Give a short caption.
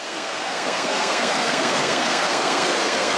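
Hawkesbury River floodwater rushing fast through trees and scrub, a steady noise of fast-flowing water.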